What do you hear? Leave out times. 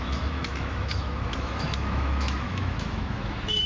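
Street traffic noise: engines rumbling steadily.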